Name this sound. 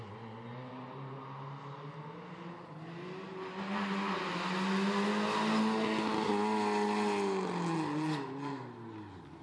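rally car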